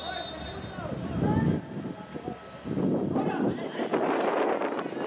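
A referee's whistle blown once, a steady shrill note lasting about a second, signalling the free kick to be taken. Players and spectators shout throughout, louder from about two and a half seconds in as the kick is played.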